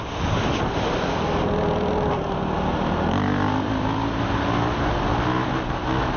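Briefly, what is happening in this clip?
Quad (ATV) engine accelerating through the gears, its pitch climbing and dropping back at each shift several times, under heavy wind noise on the helmet-mounted microphone.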